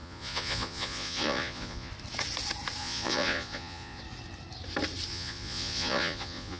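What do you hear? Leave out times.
Thin wooden rolling pin rolling and tapping on a floured wooden board as flatbread dough is rolled out very thin.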